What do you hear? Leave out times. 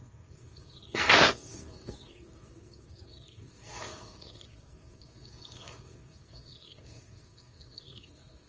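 Swamp-side ambience.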